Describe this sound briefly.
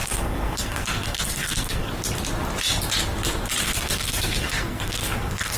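Foil wrapper of a Cadbury Roses chocolate crinkling in the fingers as it is unwrapped, a long run of small irregular crackles.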